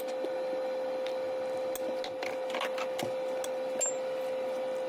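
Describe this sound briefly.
Light clicks and taps of kitchen utensils and a spice box against a ceramic bowl, over a steady hum.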